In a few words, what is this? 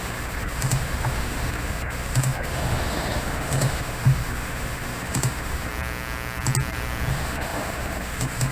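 computer mouse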